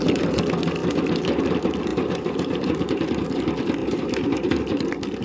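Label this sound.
crowd applause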